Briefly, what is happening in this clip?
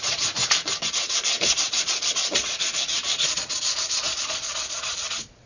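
Sandpaper rubbing on the edge of a clear cast epoxy-resin block. It starts as about ten slow, separate strokes.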